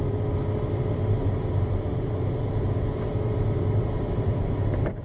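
Air rushing past a glider's cockpit in flight, a steady loud rush with a rumble under it and a faint steady tone above. About four and a half seconds in, the rush drops off abruptly and grows quieter.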